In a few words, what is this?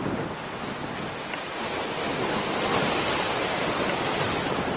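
wind and waves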